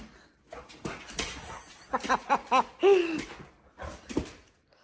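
Pit bull nosing and rustling into a comforter, with a quick run of short whimpers about two seconds in, then a longer whine that falls in pitch.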